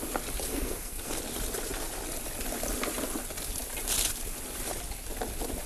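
Wind buffeting the microphone and mountain-bike tyres running over a dirt trail on a fast descent, with scattered knocks and rattles as the bike jolts over the rough ground.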